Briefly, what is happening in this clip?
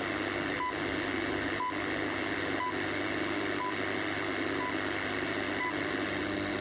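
Shortwave radio receiving a time-signal station on 15000 kHz, which the uploader takes for the Colorado station.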